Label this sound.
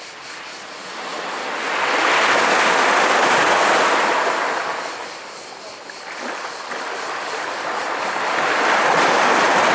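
sea waves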